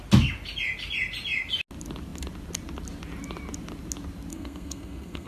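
A thump, then kittens giving a quick run of short, high chirping mews. After a cut, a newborn kitten suckles from a feeding syringe, its mouth making faint irregular clicks over a steady low hum.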